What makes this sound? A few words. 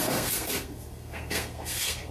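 sanding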